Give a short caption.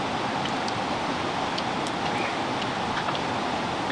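Steady, even rushing noise like rain or running water.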